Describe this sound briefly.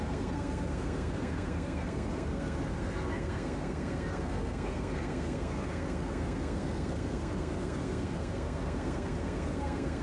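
Steady low drone of a Star Ferry's engine with the rush of harbour water, heard on board, with faint voices in the background.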